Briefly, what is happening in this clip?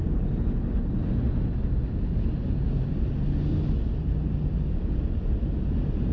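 Yamaha XSR900's three-cylinder engine accelerating up through the gears, its pitch climbing in several quick steps with a dip at each upshift.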